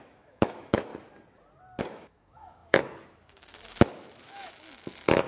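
Consumer aerial fireworks going off: a string of sharp bangs about a second apart, then a dense crackle with a louder burst near the end.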